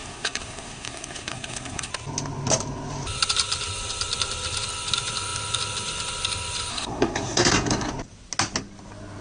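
Light clicking and clatter of circuit boards and clear plastic food-dehydrator trays being handled, ending with a burst of louder clicks as the lid is set on near the end. A steady machine hum runs for a few seconds in the middle.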